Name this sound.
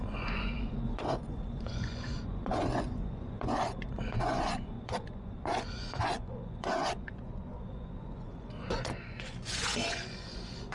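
knife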